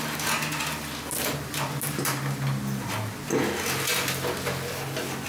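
Scattered light clicks and handling rustles of cables being wrapped and fastened with plastic cable ties inside a PC case, a few irregular ticks about a second apart, over a faint steady low hum.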